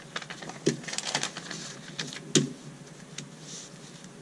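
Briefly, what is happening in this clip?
Paper instruction sheet rustling and crinkling as gloved hands unfold it and smooth it flat on a table, with a few sharp clicks.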